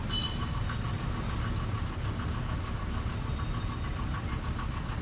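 A motor vehicle engine running steadily: a continuous low rumble, with a short high tone about half a second in.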